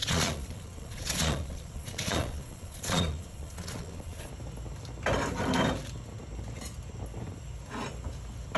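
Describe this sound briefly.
Chinese cleaver chopping cabbage on a plastic cutting board.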